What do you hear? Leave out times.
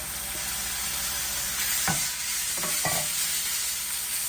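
Food frying and sizzling in a pan, with a utensil stirring and a few sharp clicks of cookware.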